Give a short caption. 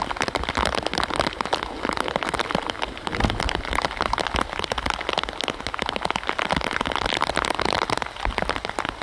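Steady rain falling, a dense crackle of drops hitting surfaces close to the microphone.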